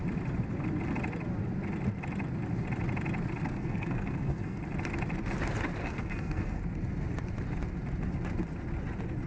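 Airbus A330 landing roll heard from inside the cabin: a loud, steady low rumble of the wheels on the runway and the engines.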